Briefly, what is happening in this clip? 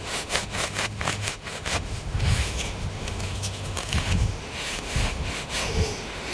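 Hand digging knife cutting down through grass turf and soil to dig a plug.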